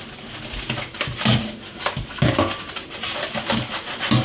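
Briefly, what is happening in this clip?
Scrubbing a Commodore 16 part with washing-up liquid over a steel kitchen sink.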